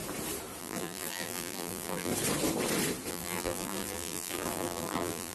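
Quick footsteps and scuffs of people running, dropping to their hands and crawling on a tiled patio floor, with a sharper knock about five seconds in.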